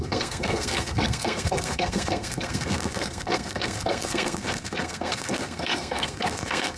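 Light, irregular metal clicks and ticks as a mower blade bolt and its washers are turned back into the deck spindle by hand.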